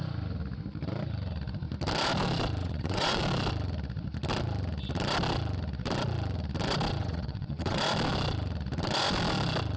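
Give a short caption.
Kawasaki Vulcan S 650 parallel-twin engine running through a Two Brothers Racing full-system exhaust.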